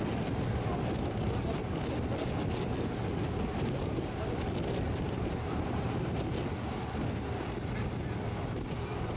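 Steady wind noise on the microphone over the even low rumble of a boat's engine.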